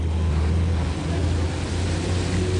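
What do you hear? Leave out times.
Diesel tour-coach engines running close by with a low rumble, over the steady hiss of rain and water on the wet street.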